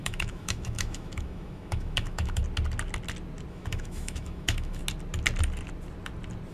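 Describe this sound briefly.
Typing on a computer keyboard: irregular key clicks with short pauses between bursts of keystrokes.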